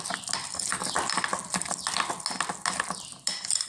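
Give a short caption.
A metal spoon stirring thick besan (gram flour) batter in a bowl, scraping and clicking against the bowl in quick, irregular strokes.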